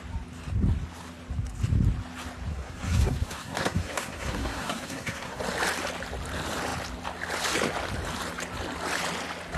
Soundscapes > Nature
The Sea at Beresford, August 10, 2025
A walk along the shore line at low tide. People are wading in the water, children are laughing and very little wind.
asmr, beach, crowd, field-recording, laughter, ocean, sea, seaside, shore, water